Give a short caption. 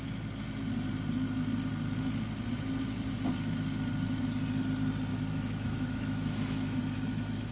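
A steady low engine drone made of several even hum tones.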